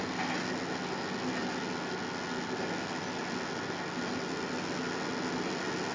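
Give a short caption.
Diesel railcar running along the line, heard from inside: a steady engine hum under the rumble of the wheels on the rails.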